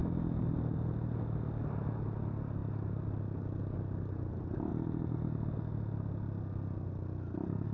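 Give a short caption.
Kawasaki D-Tracker 150's single-cylinder four-stroke engine running as the bike is ridden, its note gradually falling as it slows.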